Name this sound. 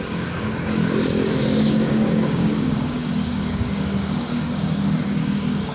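engine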